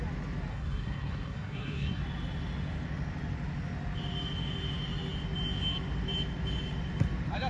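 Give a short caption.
Outdoor football-pitch ambience: players' distant shouts and calls, with a few sharp thuds of a football being kicked on artificial turf.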